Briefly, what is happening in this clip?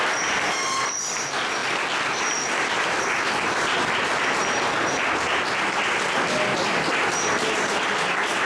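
Steady, continuous applause from a roomful of people, kept up without a break.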